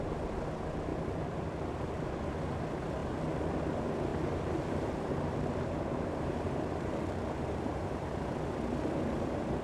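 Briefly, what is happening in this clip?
A Lisunov Li-2's two ASh-62IR nine-cylinder radial piston engines running steadily with propellers turning.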